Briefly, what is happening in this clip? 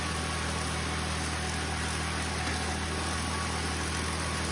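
Farm tractor engine running steadily as it drives a tractor-mounted, belt-and-pulley mower cutting down strawberry plants in the row, with a deep, even hum.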